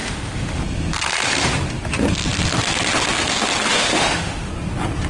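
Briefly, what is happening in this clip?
Compoflex 150 peel ply being torn off a cured composite boat-hull plug.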